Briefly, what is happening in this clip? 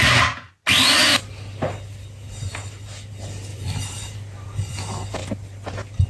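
Knocks and clatter of kitchen handling.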